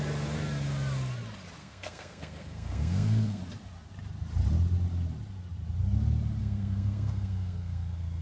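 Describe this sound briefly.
Rock buggy's 4.3 Vortec V6 engine revving up and down in several bursts as it works over rock.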